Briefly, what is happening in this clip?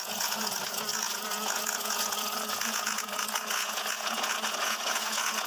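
Plastic toy dump truck loaded with sand being pushed by hand over rough concrete, its plastic wheels rolling with a continuous gritty rattle.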